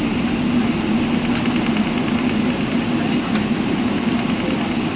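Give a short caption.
Steady cabin hum inside a Boeing 777-300ER taxiing, its GE90 engines at low taxi thrust, with a constant deep drone and no build-up to take-off power.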